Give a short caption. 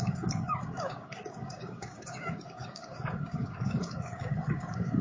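Mother dog licking and nuzzling a newborn puppy: irregular wet licking clicks and soft thumps, with a few brief faint squeaks from the puppy.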